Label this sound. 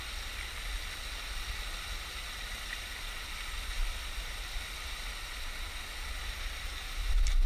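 wind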